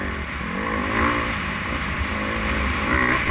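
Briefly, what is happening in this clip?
Dirt bike engine revving hard while being ridden around a motocross track, its pitch rising and falling again and again.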